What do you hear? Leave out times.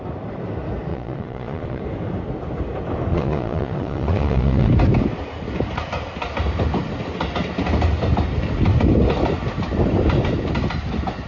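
Marine Liner electric multiple unit (JR West 223-5000 series with a JR Shikoku 5000 series car) passing at speed: a rumble that builds as it approaches.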